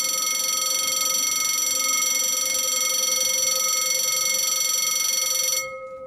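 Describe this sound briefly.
Railway level crossing warning bell ringing steadily, warning of an approaching train.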